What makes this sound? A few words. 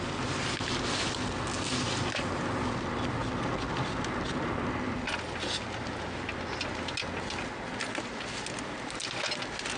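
cat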